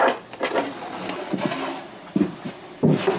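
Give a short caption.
A metal square and an aluminium guide rail being handled on a plywood worktop: irregular rubbing and scraping on the wood with scattered sharp knocks.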